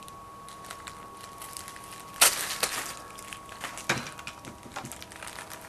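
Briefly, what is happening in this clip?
Plastic postal mailer bag crinkling as it is handled and turned over: a few scattered crackles.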